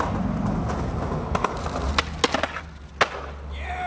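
Skateboard wheels rolling on concrete with a steady low rumble, broken by several sharp clacks of the board between about one and a half and three seconds in, the last one the loudest.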